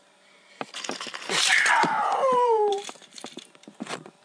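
A voice giving a loud falling scream: a hissing burst that slides into a wail dropping steadily in pitch for about a second and a half before cutting off. Scattered short clicks and knocks come before and after it.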